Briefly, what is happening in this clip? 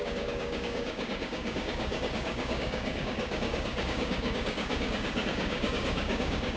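Narrow-gauge steam locomotive approaching and blowing its whistle, several notes at once like a chord.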